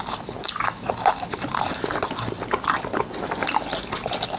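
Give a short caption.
Close-miked crunching and chewing of hard cola-flavoured 'space candy' discs, a run of short brittle cracks between bites.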